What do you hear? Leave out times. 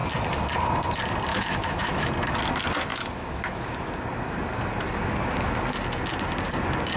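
Scattered clicks, taps and plastic clatter of a lawnmower's plastic engine cover being fitted over its Briggs & Stratton engine and screwed down with a screwdriver.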